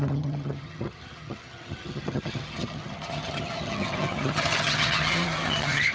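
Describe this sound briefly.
Mitsubishi Lancer Evolution rally cars' turbocharged four-cylinder engines revving hard on a gravel stage, the pitch climbing and dropping through quick gear changes, with tyre and gravel noise. Three separate passes, each building up and fading away.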